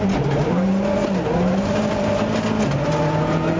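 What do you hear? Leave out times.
Ford Focus WRC's turbocharged four-cylinder engine at full stage pace, heard from inside the cabin, revving up and down with quick steps in pitch at the gear changes. Sharp clicks and clatter from gravel striking the underside of the car.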